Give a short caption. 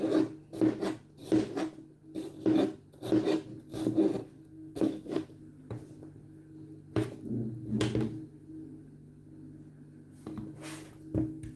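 Kitchen knife chopping red bell pepper on a plastic cutting board.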